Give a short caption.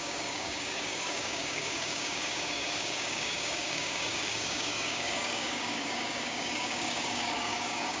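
Homemade sawmill running steadily as an old coconut log on the rail carriage is fed through the blade, a continuous machine whir with a few short knocks.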